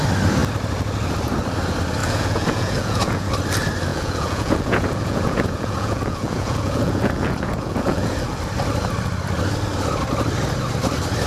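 Honda Africa Twin's parallel-twin engine running steadily as the bike is ridden off-road, with wind noise on the microphone.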